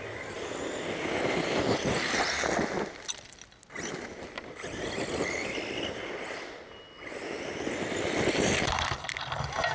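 Radio-controlled car running over loose wood chips, its motor and tyres scraping and churning unevenly, with a few sharp clicks of chips striking the car.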